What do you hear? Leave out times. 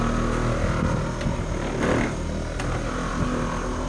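Electric rotary car polisher running steadily, its microfiber pad buffing dried pre-wax cleaner off a car door panel, with a few brief knocks.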